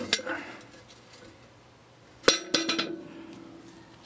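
Steel parts of an offset smoker being knocked or handled: a metal clink just after the start, then a louder metal knock about two and a half seconds in that leaves the steel ringing with a steady tone for over a second.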